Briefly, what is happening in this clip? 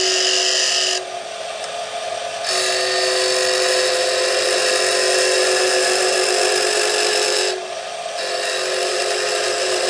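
A few light clicks at the lathe chuck.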